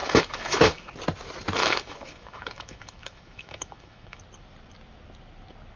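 Cardboard frozen-dessert box being handled and turned over in the hands: a few sharp taps and crinkles in the first two seconds, then only faint rustling.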